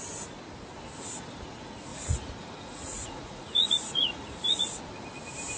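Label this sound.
insect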